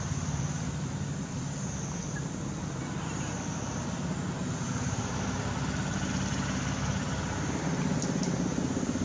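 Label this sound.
engine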